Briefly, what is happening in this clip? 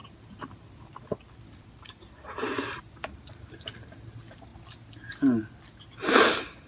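Soft close-up eating sounds: a person chewing spicy noodles.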